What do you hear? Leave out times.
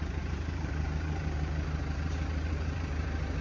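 JCB telehandler's diesel engine running steadily under hydraulic load as its boom lifts an engine pack. The engine note changes a few times.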